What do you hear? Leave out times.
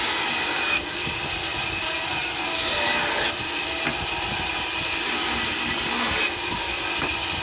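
Band saw running and cutting wooden blocks, a steady motor and blade noise with a few sharp knocks.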